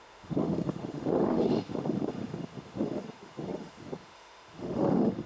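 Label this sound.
rustling leaves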